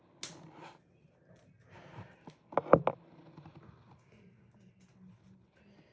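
Handling noise from a phone held in one hand: rustling and fumbling, with a quick cluster of sharp clicks and knocks about two and a half seconds in, then faint scattered ticks.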